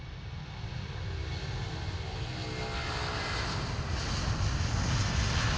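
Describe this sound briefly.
Jet airliner passing by.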